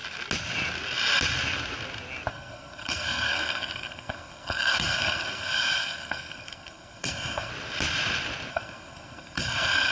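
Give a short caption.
Aerial firework shells bursting.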